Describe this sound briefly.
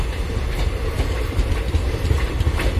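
Passenger express coaches rolling past at speed: a steady rumble of wheels on rail with the clickety-clack of wheels over rail joints.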